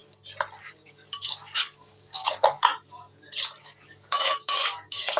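A spoon tossing and mixing wet papaya and noodle salad in a clay mortar: irregular scrapes against the earthenware and wet squishes, about half a dozen in a row.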